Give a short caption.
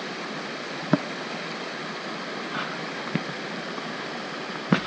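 Shallow rocky creek running steadily, with scattered sharp clacks and knocks of stones being moved in the water and a few short low sloshing rumbles.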